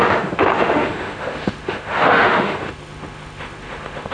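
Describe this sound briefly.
Scuffling and scraping on the ground.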